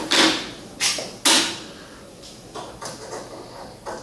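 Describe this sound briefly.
Sharp clicks and knocks of fiber cables and a converter module being handled and fitted into the front ports of a Cisco Nexus switch.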